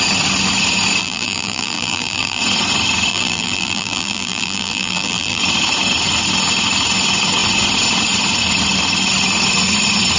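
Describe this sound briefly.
Bench drill press motor running steadily while its hollow core bit grinds a hole into the shoulder of a thick glass bottle: an even motor hum with a high grinding hiss over it.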